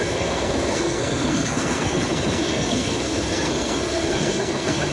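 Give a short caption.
Freight train tank cars rolling past: steel wheels running on the rails in a steady rumble.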